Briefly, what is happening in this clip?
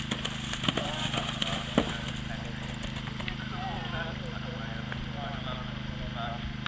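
A steady low engine-like hum runs throughout.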